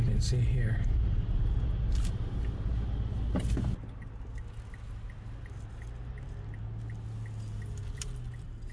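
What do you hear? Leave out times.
Car engine and road rumble heard from inside the cabin while driving.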